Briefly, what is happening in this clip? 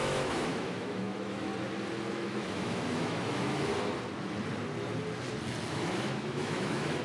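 Demolition derby cars' engines revving hard, several at once, their pitch rising and falling again and again.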